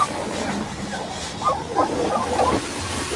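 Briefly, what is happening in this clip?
Lesser prairie-chicken males displaying and calling.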